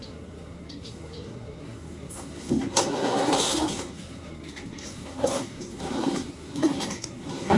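Hands handling a plastic glue bottle against a phone's display frame: a rustling, scraping stretch about two and a half seconds in lasting about a second, then several shorter rustles and soft knocks, over a steady low hum.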